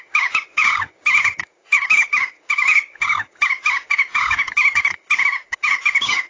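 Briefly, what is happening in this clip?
Common moorhen calling.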